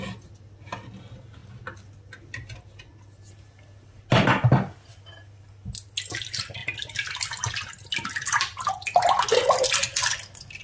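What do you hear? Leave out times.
A hand-held can opener clicking and scraping faintly around the rim of a tin can.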